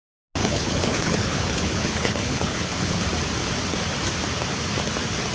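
Steady rain falling, a dense even hiss with scattered small patters; the sound cuts out completely for about half a second near the start.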